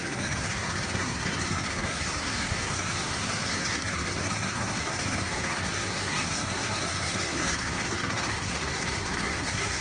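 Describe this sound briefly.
Automatic big-bag sewing machine running, stitching a yellow webbing lifting loop onto bag fabric with a fast, steady needle rattle.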